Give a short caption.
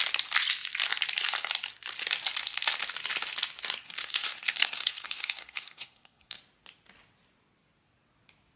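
Crinkly blind-bag packaging being handled and crumpled by hand.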